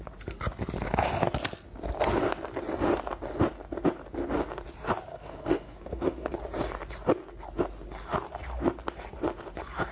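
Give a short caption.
Close-up crunching of powdery frozen ice being bitten into and chewed.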